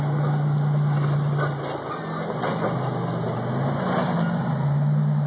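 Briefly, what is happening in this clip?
Rock-crawler buggy's engine revving hard under full throttle as it climbs over rock ledges, its pitch dipping and recovering several times as the load changes.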